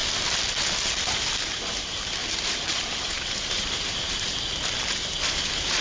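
Outdoor ambience on a forest floor: a steady hiss with light crackling and rustling of dry leaf litter.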